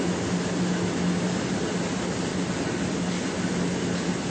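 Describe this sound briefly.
Corn mill running and grinding corn: a dense, even machine din with a steady low hum underneath, unchanging throughout.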